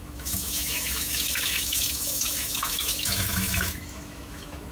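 Water running with a steady hiss that starts abruptly about half a second in and cuts off abruptly about a second before the end, with a few faint clicks and splashes inside it.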